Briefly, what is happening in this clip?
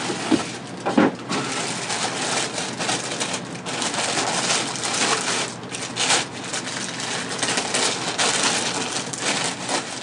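Clear plastic bag crinkling and rustling unevenly as a backpack is pulled out of it and handled.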